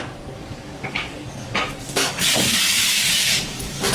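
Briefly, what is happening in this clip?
Pneumatic cylinders of a hot-plate plastic welding machine venting compressed air in three loud hisses, the first starting with a falling whistle. Sharp clicks and knocks of the moving platens and tooling sound between the hisses.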